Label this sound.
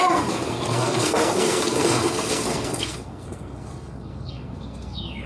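water scooping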